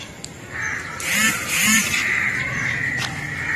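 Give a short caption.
Crows cawing over and over.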